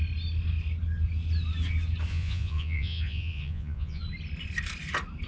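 Birds chirping and singing, a varied stream of short whistled calls and rising and falling chirps, over a low steady rumble. A couple of light clicks come about four and a half seconds in.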